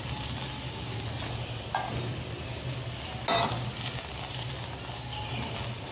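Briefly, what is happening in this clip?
Ghee sizzling softly on a hot tawa as a steel spoon spreads it over a puran poli, with a few sharp metal clicks.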